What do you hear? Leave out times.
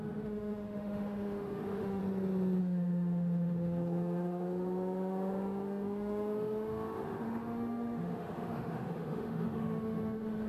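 Engine note of a Novitec-tuned Ferrari 360 Challenge Stradale V8, heard from inside the cabin.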